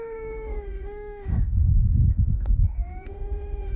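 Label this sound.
puppy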